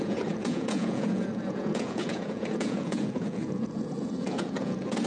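Fireworks going off in a quick, irregular string of sharp bangs and cracks, about a dozen, with a dense cluster near the end, over a steady background din.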